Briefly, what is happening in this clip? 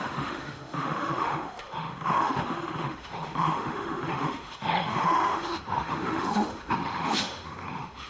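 German shorthaired pointer puppy growling close up, in short irregular bursts one after another.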